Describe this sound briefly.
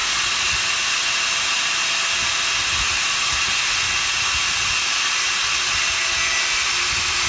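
Electric angle grinder spinning up and cutting through a steel engine timing chain with a loud, steady grinding hiss.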